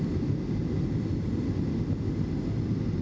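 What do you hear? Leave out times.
Steady cabin noise inside a Boeing 737 airliner on approach: a constant rush of engine and airflow noise, heaviest in the low range, with a faint steady high tone above it.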